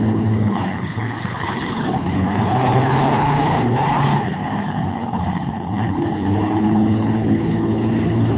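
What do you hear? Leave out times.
Several demolition derby trucks and SUVs running at full throttle, their engines revving up and down over and over as they accelerate and back into hits, with a few sharp knocks of impacts in between.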